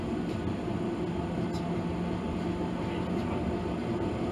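Blackpool double-deck tram 707 running along the track, heard from inside the driver's cab: a steady rumble of wheels on rails and running gear, with a faint low hum in the middle.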